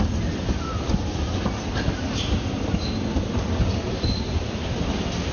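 Bumper cars running across the ride's floor: a loud steady rumble with a few faint knocks and short high squeaks now and then.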